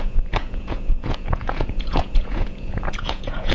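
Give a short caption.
Pomegranate arils being bitten and chewed close to the microphone.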